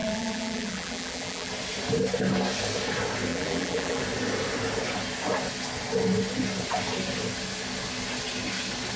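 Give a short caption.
Water running steadily into a bathroom sink as a cat is washed in it, with a few brief sounds now and then.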